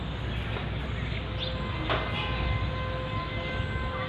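Steady low outdoor rumble with faint steady whining tones above it, and one brief sweep about two seconds in.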